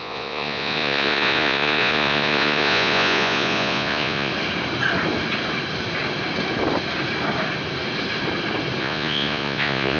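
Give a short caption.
Freight train of tank-container wagons running past close by: steel wheels clattering over the rails with many short wheel squeals.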